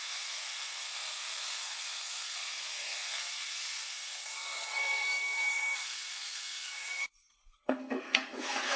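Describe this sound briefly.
A few short handling knocks.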